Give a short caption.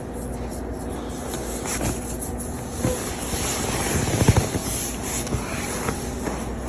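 Pit bull puppy sucking and chewing on a fabric blanket.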